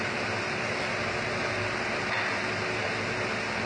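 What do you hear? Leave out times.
Steady hum and rush of an air conditioner running in the room.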